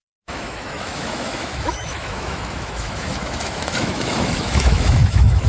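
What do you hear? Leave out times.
Small waves breaking on a sandy beach.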